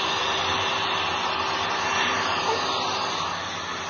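Hair dryer blowing steadily, easing slightly lower in level near the end.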